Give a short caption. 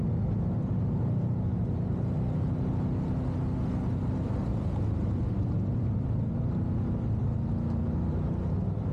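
Side-by-side UTV engine running steadily as the machine drives along a trail: a loud, low drone whose pitch shifts a little now and then.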